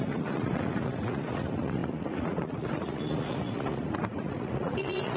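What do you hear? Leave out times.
Riding noise from a motorcycle at road speed: the engine running under a steady rush of wind on the microphone.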